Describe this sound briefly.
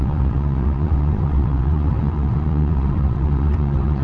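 Cabin noise of an Airbus A220-100 on final approach, heard from a window seat beside the wing: a steady, loud low rumble of airflow and its Pratt & Whitney PW1500G geared turbofan engines.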